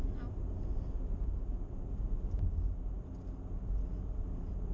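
Road and engine noise inside a moving truck's cab: a steady, loud low rumble.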